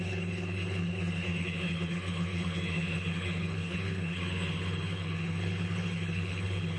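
DJI Phantom quadcopter's four electric motors and propellers buzzing steadily, heard up close through the camera mounted on the drone, the pitch wavering slightly as it flies low.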